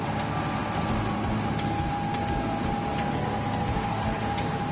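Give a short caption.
Steady mechanical hum of a delivery lorry's machinery at a loading dock, with a constant mid-pitched whine and scattered light clicks and knocks as a loaded pallet is rolled out of the trailer.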